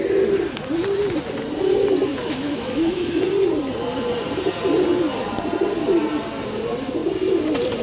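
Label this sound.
pigeon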